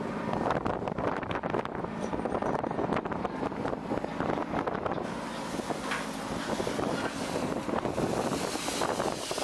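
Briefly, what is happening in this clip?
Industrial shredder plant running with a Liebherr 934 material handler working its orange-peel grapple: a steady mechanical drone with continual crunching and clatter.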